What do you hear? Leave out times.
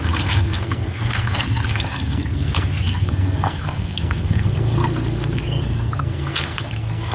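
Water trickling and sloshing in a basin as freshly dug ginger rhizomes are washed by hand, with scattered short knocks and splashes.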